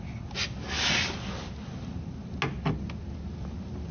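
Hand tool turning a screw on the machine's sheet-metal guarding: a short scrape about a second in and a couple of light clicks near three seconds, over a steady low hum.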